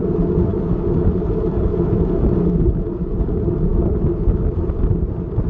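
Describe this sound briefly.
Steady rush of wind and tyre noise from a bicycle-mounted camera on a racing bicycle riding at speed on a concrete track.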